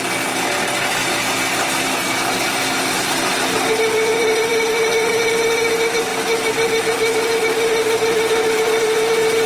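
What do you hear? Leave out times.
Metal lathe running under cut, the tool bit turning a long bar with a steady machine noise.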